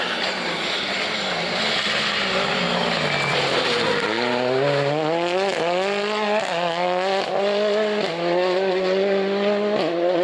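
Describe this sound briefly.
Rally cars' engines revving hard through the gears, the pitch climbing and dropping sharply with each shift and lift.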